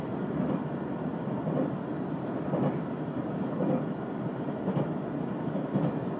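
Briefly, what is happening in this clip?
Limited express electric train running at speed, heard from inside the passenger car: a steady rumble of wheels on rail with frequent clicks from the rail joints.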